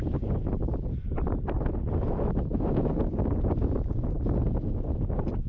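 Strong wind buffeting an action camera's microphone: a loud, unbroken gusty rumble.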